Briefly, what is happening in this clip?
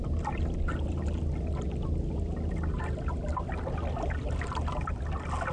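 Sea water splashing and sloshing against the hull of a small fishing boat in irregular small splashes, over a steady low rumble and hum.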